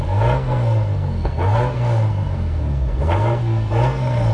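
Car engine revved in four quick blips, its pitch climbing and dropping back each time, through an aftermarket chambered muffler.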